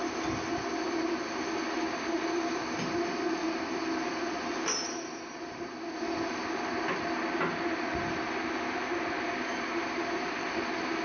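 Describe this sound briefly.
Steady drone of workshop machinery with a constant hum, and a few faint knocks of metal at the bench vise.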